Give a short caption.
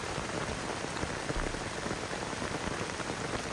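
Heavy rain pouring steadily onto grass and forest foliage, a loud, dense, even hiss.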